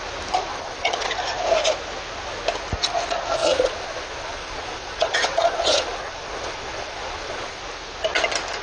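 Metal spoon scraping and clinking inside an opened tin can, in several short bursts of scrapes with a few brief squeaks, the loudest about three and a half seconds in, as food is scooped out of the tin.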